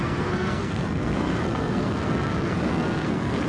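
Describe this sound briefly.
Motorcycle engine pulling up through the revs.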